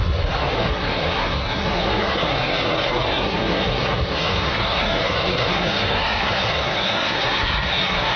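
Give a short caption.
A Boeing 747-8F freighter's GE GEnx-2B turbofans running as it taxies close past. They make a steady rushing noise with a high whine on top.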